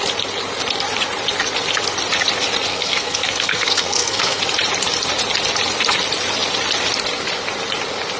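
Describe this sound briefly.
Chicken egg rolls deep-frying in very hot oil.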